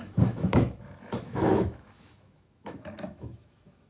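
Several short knocks and a rub against a wooden tabletop, in a cluster over the first two seconds and a smaller one about three seconds in.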